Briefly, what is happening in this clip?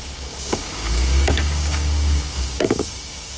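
Plastic clicks and scrapes of a screwdriver prying up the locking lever on an engine-computer (PCM) wiring connector and fingers working the connector loose.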